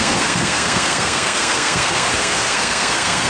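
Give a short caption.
Steady rain with a low roll of thunder.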